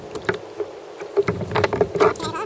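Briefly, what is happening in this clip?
Irregular knocks and clicks of gear being handled on a plastic fishing kayak.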